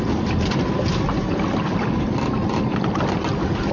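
A crab pot being hauled up the side of an inflatable boat: a scatter of sharp clicks and knocks at irregular times, over steady wind and water noise.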